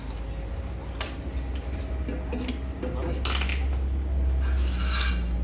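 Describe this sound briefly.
Hand tiling work: a metal trowel scraping and clinking against the adhesive bucket and the tiles, with sharp knocks spread through, over a steady low rumble.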